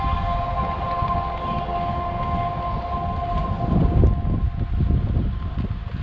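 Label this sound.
wind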